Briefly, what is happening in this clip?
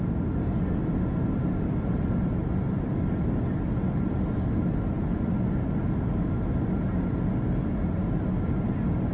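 Steady cabin roar of a Boeing 777-200ER in flight, heard from a window seat over the wing: airflow and Rolls-Royce Trent 892 engine noise, a deep rumble with faint steady whining tones above it.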